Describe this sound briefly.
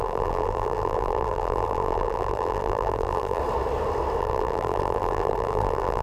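Steady running noise of a vehicle cruising at constant speed.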